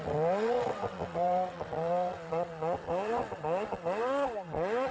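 Snowmobile engine revved hard up and down over and over, its pitch rising and falling about twice a second as the rider works the throttle.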